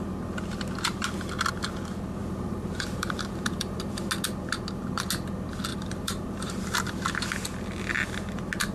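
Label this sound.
plastic packaging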